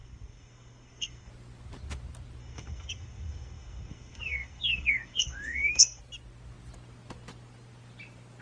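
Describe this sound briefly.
Green-winged saltator (trinca-ferro) singing.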